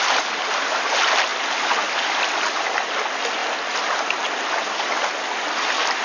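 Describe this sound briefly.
Water lapping with rain falling: a steady splashing hiss, dotted with many small splashes and drips.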